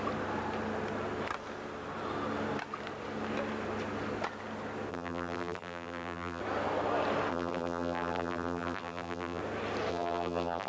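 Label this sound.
badminton shuttlecock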